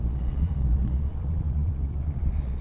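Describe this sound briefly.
Wind buffeting the microphone: a steady low rumble with a faint hiss above it.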